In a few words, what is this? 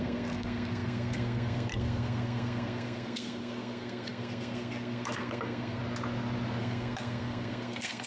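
impact wrench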